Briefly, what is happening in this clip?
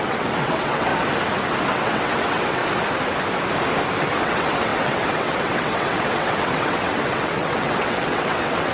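Steady rush of fast-flowing white water, an even, unbroken noise.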